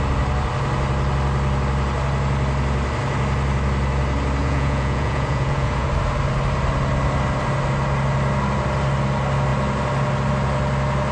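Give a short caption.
Fishing boat's engine running steadily under way, heard from inside the wheelhouse, a deep even drone.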